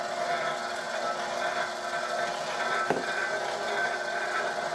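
KitchenAid Professional-series stand mixer running its meat grinder attachment, fitted with a sausage stuffer tube, at a steady motor whine. A single knock comes about three seconds in.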